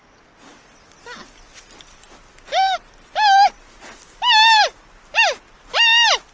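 Giant panda bleating: after a few faint calls, five loud calls come in quick succession from a little under three seconds in. Each one rises slightly and then drops in pitch at its end.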